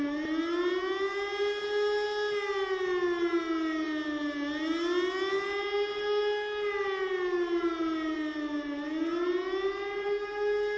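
A siren wailing: one loud tone that rises, holds and falls again in a steady cycle of about four and a half seconds, repeating through.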